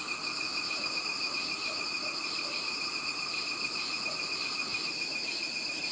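Insects trilling steadily, several high trills layered at once; the lowest-pitched one stops a little past halfway.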